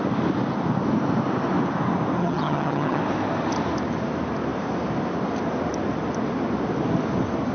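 Steady road traffic noise from passing cars, a continuous rush with a few faint high ticks.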